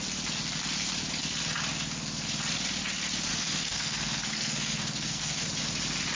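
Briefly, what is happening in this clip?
Water from a hose gushing and splashing steadily onto a wet concrete floor, with a low steady hum underneath.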